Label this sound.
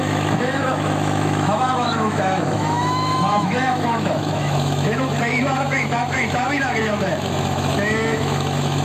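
tractor engine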